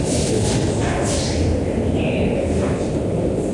This is the sound from library of Hindu college, University of Delhi. It has sounds like paper flipping, whisperings and also small sound of a construction work going on in nearby building.
people, sound, library, college-library, field-recording, voice, atmosphere, speech, university, ambience, Hindu-College